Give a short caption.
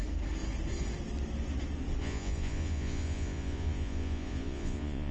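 Mercedes-Benz Sprinter minibus under way, heard from inside the passenger compartment: a steady low rumble of engine and road noise.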